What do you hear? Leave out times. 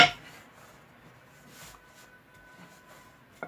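Wooden rolling pin knocking and clattering on a granite countertop as laminated dough is folded and rolled out.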